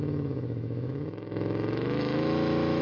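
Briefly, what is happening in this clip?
Car engine revving.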